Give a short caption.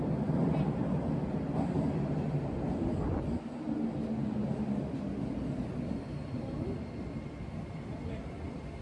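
Subway train pulling into the platform.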